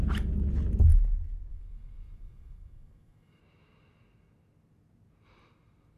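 A loud low rumble with quick clicks, ending in a heavy thump about a second in and fading away. Then a quiet room with a few soft breaths through the nose.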